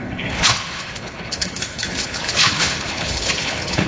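Babbage Difference Engine replica being run, its brass gear columns and carry levers clicking and clacking irregularly, with a sharp clack about two-thirds of a second in. The sound is a phone recording played back over the hall's speakers.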